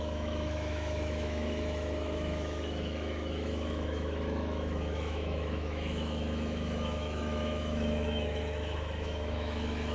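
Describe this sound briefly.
Engine of a self-propelled turf sprayer running steadily as it drives across a sloped green, a constant low drone with a held pitch.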